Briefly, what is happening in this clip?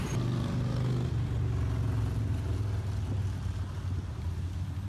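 Road traffic: a motor vehicle passing.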